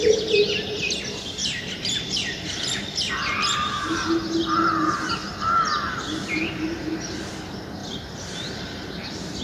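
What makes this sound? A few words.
animal call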